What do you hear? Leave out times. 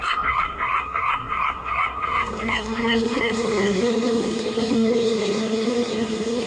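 A flock of gulls and other waterbirds calling.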